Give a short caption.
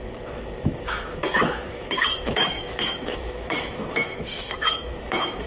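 Metal spoon clinking and scraping against a ceramic bowl while scooping rice.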